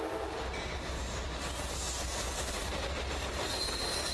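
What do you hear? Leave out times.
Freight locomotive horn blowing a series of long and short blasts for a grade crossing, the last blast long.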